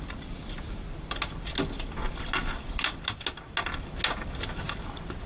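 Irregular sharp knocks and clicks of a landed summer flounder being handled on a fiberglass boat deck. A quick cluster of them comes in the middle, and the loudest is about three-quarters of the way through.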